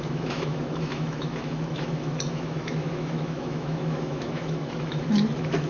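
Two people chewing cookies and cream Pocky biscuit sticks: faint, scattered crisp crunches and clicks over a steady low hum.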